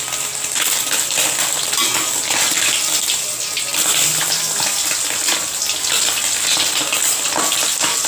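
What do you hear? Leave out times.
Pindang fish frying in hot oil in a wok: continuous sizzling and crackling. A metal spatula scrapes and knocks against the wok now and then as the fish is turned.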